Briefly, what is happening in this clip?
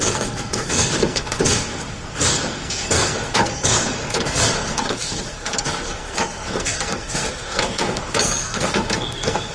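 Irregular clicks, knocks and scrapes of a screwdriver working through the inner steel panel of a Maruti Alto's door, metal tool against sheet metal and lock hardware.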